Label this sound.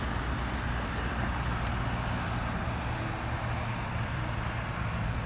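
jet engine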